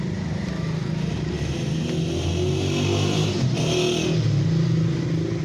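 A motor vehicle engine running steadily, its pitch rising and shifting a little around the middle.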